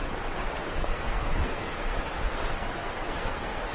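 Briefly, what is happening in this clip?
Footsteps on a muddy woodland path over a steady outdoor hiss, with a few short, high bird chirps.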